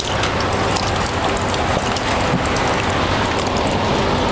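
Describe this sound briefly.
Steady rain falling on the water and surrounding surfaces, a dense even patter with a faint low hum underneath.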